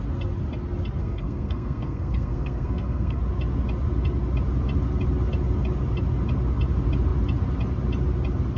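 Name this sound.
truck horn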